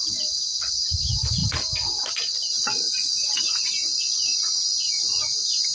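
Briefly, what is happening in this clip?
A steady, high insect drone, like crickets, with scattered small clicks and scrapes of a knife cutting and shaving bamboo.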